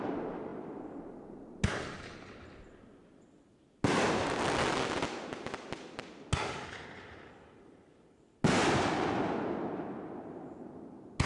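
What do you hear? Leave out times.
Great Grizzly Bombardier 500-gram firework cake firing aerial shells.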